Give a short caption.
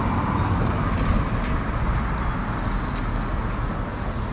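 Steady rumble of road traffic.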